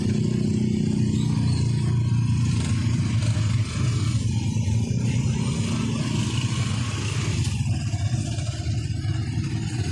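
Motorcycle engine of a tricycle running steadily as it drives along, heard from inside the passenger sidecar with road noise.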